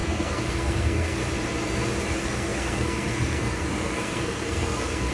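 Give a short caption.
Ecovacs Deebot OZMO T8 AIVI robot vacuum-mop running during a combined vacuum and wet-mop pass on hardwood: a steady motor hum over a low rumble.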